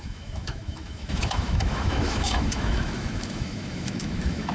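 Manual caulking gun being squeezed to run silicone along a metal chimney flashing tray, with a few light clicks. A low rumble comes in about one and a half seconds in and eases off toward the end.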